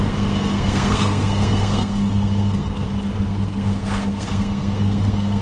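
A steady low mechanical hum, like a small motor running, with a few faint light ticks as metal tweezers pick at the masking on a painted plastic model part.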